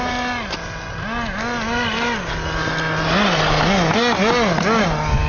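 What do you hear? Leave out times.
Small glow-fuel two-stroke engine of an HPI nitro RC truck running at high revs, its pitch repeatedly climbing and dropping back as the throttle is worked while it drives.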